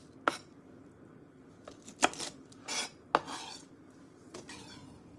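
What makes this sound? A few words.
vegetable peeler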